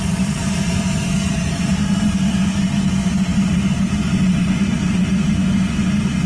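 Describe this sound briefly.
Electric mash pump on a home-brewing rig running with a steady hum.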